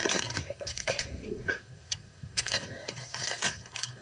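Scattered sharp clicks and taps of a plastic model kit and its packaging being handled, with a single dull thump shortly before the end, the loudest sound.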